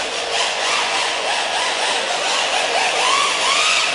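FTX Banzai RC drift car running: its brushed electric motor whines up and down in pitch with the throttle, over a steady hiss of the tyres sliding.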